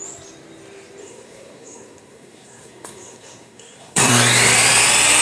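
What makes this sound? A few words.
table saw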